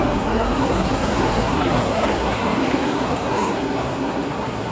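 Motor cargo barge under way: a steady rush of propeller-churned water with a low engine rumble that eases slightly toward the end as the barge pulls away.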